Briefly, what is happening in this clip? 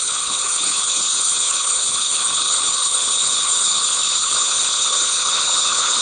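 Steady, even hiss with no other sound.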